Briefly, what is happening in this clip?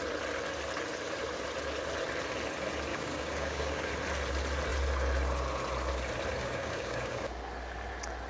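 Water of a small garden stream running and trickling over stones, a steady, even flow.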